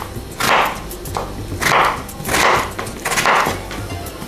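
Kitchen knife cutting a peeled raw potato into cubes: about five uneven strokes, each a short slicing hiss, under a second apart.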